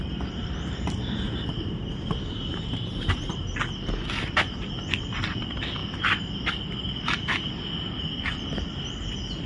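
Insects singing in a steady high drone, with scattered short ticks over a low outdoor background hiss.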